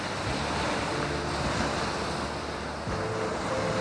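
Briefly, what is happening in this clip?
Sea waves breaking and washing up a beach.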